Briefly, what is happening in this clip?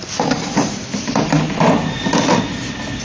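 Bottle labeling machine running with a steady hum.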